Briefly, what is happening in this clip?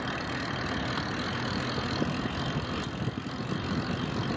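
Wind rushing over the microphone and tyre noise from a bicycle riding along an asphalt bike path, steady throughout.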